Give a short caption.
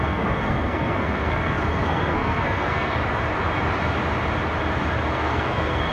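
Diesel locomotives of a stationary Pacific National grain train idling steadily with a constant high whine.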